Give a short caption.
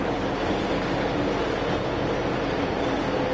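Steady, loud mechanical running noise of workshop machinery, unbroken, with a faint low hum under it.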